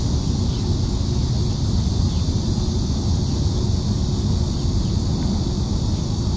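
A steady, high-pitched insect drone that cuts off suddenly near the end, over a steady low rumble.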